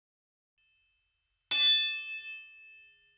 Sound effects > Objects / House appliances
Tanjiro or hf sword fencing sounds silverware ringouts only FINAL 11242025
custom sword fencing like rattly hits sounds inspired by heavens feel and demon slayer. utilizing metal silverware spoons and forks with two spoons tied or tapped to a string.
anime, attack, battle, blade, combat, demon-slayer, duel, epee, fate, feel, fencing, fight, fighting, heavens, hit, kimetsu, martialarts, medieval, melee, metal, metallic, no, ring, ringout, silverware, sword, weapons, yaiba